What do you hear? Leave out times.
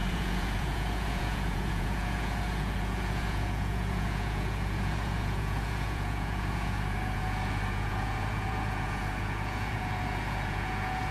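Dump truck's diesel engine running steadily at low speed with a steady whine, as the truck creeps down a grade with its bed raised, spreading stone from the open tailgate.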